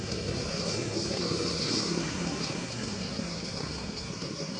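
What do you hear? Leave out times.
Steady low engine hum with a continuous high hiss above it.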